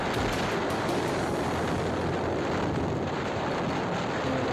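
Steady, loud rush of wind buffeting the microphone together with road noise from a vehicle driving along the highway.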